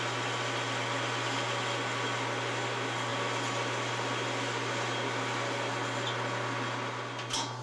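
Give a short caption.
Metal lathe running with a steady motor hum.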